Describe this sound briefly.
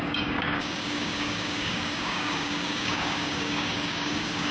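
Automated robot work cell with Stäubli arms and a pallet conveyor running with a steady machine hum.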